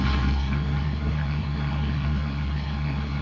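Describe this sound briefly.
CAT 320 hydraulic excavator's diesel engine running under load as it digs mud, its pitch dipping and rising from time to time, with scattered clanks and knocks from the working machine.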